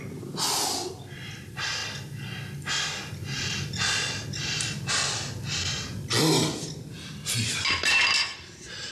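A man breathing hard and rhythmically, about two breaths a second. Near the end come a few louder bursts and a sharp knock.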